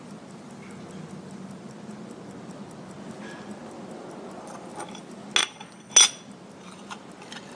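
WW2 Elgin pocket watch ticking steadily, about five ticks a second. A little past halfway, two sharp metallic clinks as the watch's loose metal case lid is handled.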